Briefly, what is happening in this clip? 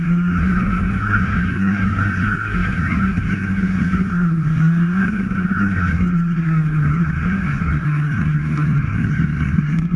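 Snowmobile engine running steadily at trail-cruising speed, its pitch easing down and climbing back up several times as the throttle is eased and reapplied.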